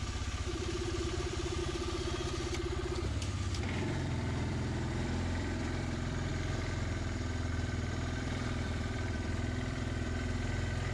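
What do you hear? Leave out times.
Suzuki King Quad 400 ATV's single-cylinder four-stroke engine running at low speed while the ATV pushes a front snow plow. The engine note drops and picks up again briefly a few times.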